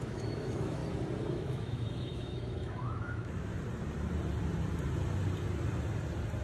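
Steady street traffic noise: motorbikes and cars running past with a low rumble.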